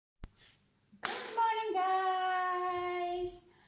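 A sharp click, then a woman's voice singing out one long held note that steps down in pitch once and holds for about two seconds before stopping.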